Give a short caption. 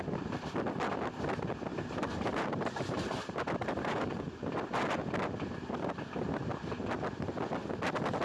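Loud wind rushing and buffeting on a microphone held out of a moving passenger train's window, mixed with the train's running noise.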